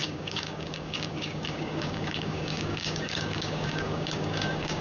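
A thin stick stirring tinted liquid resin on a plastic sheet, making a run of irregular small clicks and crinkles as it scrapes and presses the plastic. The resin is being mixed roughly to work air bubbles into it.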